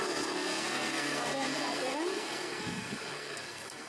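A motor vehicle running past, loudest in the first two seconds and then fading away, with faint voices in the background.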